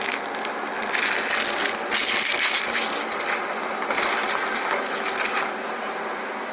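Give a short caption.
Plastic packaging crinkling and small plastic tripod parts clicking against a wooden table as they are unwrapped and handled.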